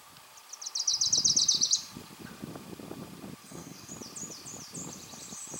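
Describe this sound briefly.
Wilson's warbler singing.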